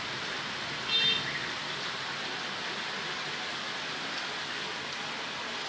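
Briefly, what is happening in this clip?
Heavy rain pouring onto a flooded street and paving, a steady dense hiss.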